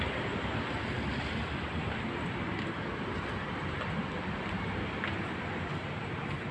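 Steady wash of distant city road traffic, slowly fading, with a few faint taps.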